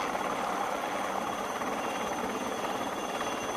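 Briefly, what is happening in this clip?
Small single-engine turbine helicopter, a HAL Chetak (Alouette III type), hovering low and settling onto a ship's flight deck: a steady, rapid rotor beat over a thin, steady high turbine whine.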